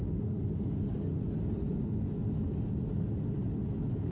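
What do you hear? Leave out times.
Boeing 737 landing, heard inside the cabin: steady engine and airflow noise.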